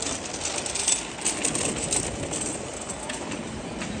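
City street ambience: steady traffic noise with the voices of passers-by.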